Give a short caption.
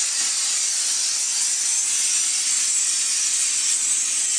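Handheld gas torch hissing loudly as it melts silver in a casting crucible.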